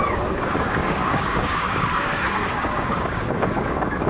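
Seven Dwarfs Mine Train roller coaster cars rumbling and rattling along the track at speed, with wind rushing over the microphone; the last of a rider's scream trails off at the very start.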